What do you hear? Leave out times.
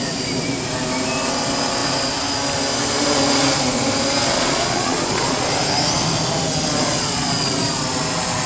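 MikroKopter quadrocopter in flight: its four brushless electric motors and propellers giving a steady buzzing whine, the pitch wavering up and down as the motor speeds change while it manoeuvres.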